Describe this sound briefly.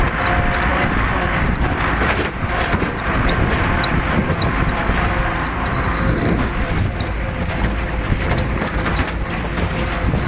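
Belarus tractor's diesel engine running as the tractor drives along, with a constant clatter of knocks and rattles from the body and rear hitch.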